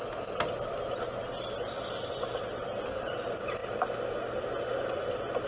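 Forest birdsong from a bird video played on a smartphone speaker: groups of high, rapid trilling chirps that come and go, a few single sharp chirps, and a steady background hiss of outdoor ambience.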